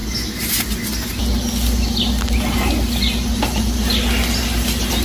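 A few faint, sharp clicks from the latches of a Jeep Gladiator's removable roof panels being undone, over a low steady hum, with faint bird chirps.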